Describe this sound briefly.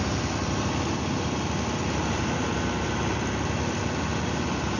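Case 2140 tractor running steadily while working its front-mounted vine sweeper and rear-mounted Taarup mulcher.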